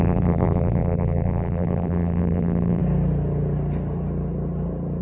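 Steady low drone of an engine running at constant speed, easing slightly quieter over the last couple of seconds.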